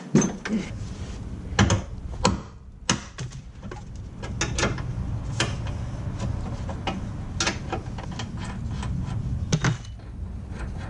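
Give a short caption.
Wrench clicking and knocking against the rear lateral link bolt and suspension parts while the bolt at the subframe is being loosened: irregular sharp metal clicks.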